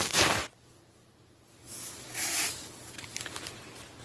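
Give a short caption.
A Chihuahua sniffing and snuffling right at the phone's microphone.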